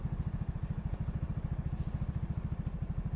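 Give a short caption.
Vitacci XMT 250 motorcycle engine as the bike slows to a stop.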